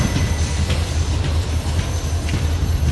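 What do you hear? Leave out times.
A freight train of tank cars rolling past on the track, with a steady low rumble of wheels on rail.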